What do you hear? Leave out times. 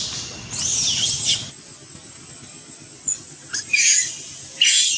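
Baby macaque screaming.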